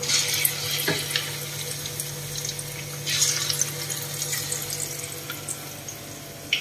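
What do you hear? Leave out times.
Besan bhajis deep-frying in hot oil in a kadai.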